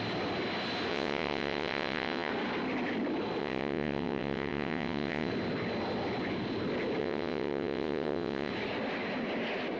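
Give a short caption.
Jet fighter engines running in a loud, steady rush with a faint high whine, swelling a little now and then as the jets fly low past.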